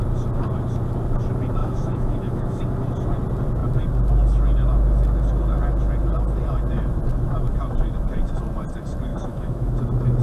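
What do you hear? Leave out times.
Lorry cab interior: diesel engine and road noise, a low rumble that swells and eases as the truck drives along.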